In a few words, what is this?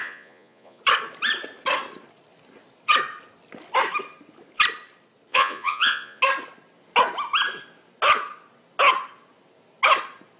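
dog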